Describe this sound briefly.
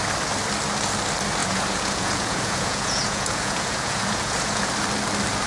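Light rain falling on leaves and the ground: a steady patter, with a few louder single drops ticking now and then.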